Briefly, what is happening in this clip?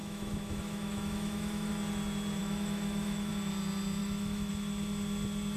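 Electric motors and propellers of a small remote-controlled drone, heard from the camera it carries: a steady, loud hum.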